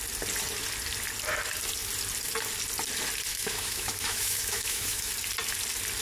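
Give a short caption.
Pea eggplants sizzling as they are stir-fried in oil in a wok, with a spatula scraping and knocking against the pan at irregular moments.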